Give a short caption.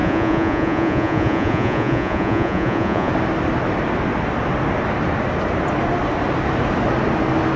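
Steady rumbling noise of jet aircraft engines.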